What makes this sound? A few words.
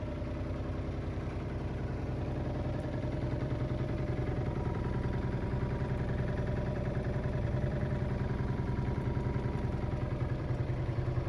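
diesel engine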